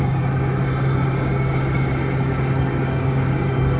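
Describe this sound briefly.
Piper Meridian's PT6A turboprop engine and propeller heard inside the cockpit in flight: a steady, unchanging drone with one strong low hum under it.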